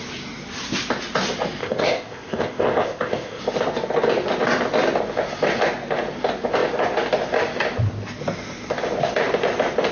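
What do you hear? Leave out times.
Socket wrench tightening screws on a lawnmower's battery mount.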